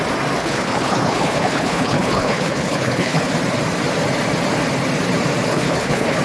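Steady rushing of a fast river running over rocky rapids.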